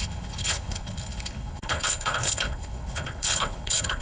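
Hand ratchets clicking in quick bursts as two wrenches back out the 12 mm bolts holding the brake hard line brackets to the differential. The clicking gets louder and busier about two seconds in.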